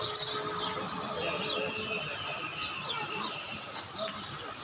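Birds chirping and calling in the trees, many short quick high chirps overlapping, over a steady outdoor hum.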